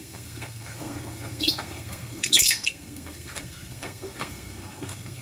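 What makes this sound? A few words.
lovebird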